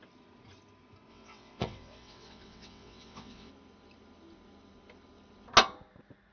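Water running from a campervan sink tap into a saucepan, filling it. About five and a half seconds in comes a loud sharp metallic clunk, followed by a few lighter clicks and knocks.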